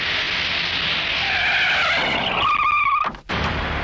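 Police jeeps (Maruti Gypsys) driving in fast and braking hard, tyres squealing in a skid for over a second before the sound cuts off abruptly near the end.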